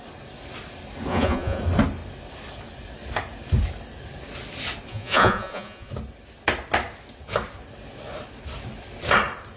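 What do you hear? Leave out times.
Kitchen knife cutting an onion on a wooden cutting board.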